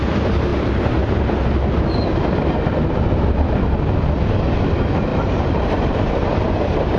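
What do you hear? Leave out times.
Freight train rolling past close by: steady rumble of steel wheels on rail, with clicks as the wheels pass over rail joints, as tank cars, a covered hopper and autorack cars go by.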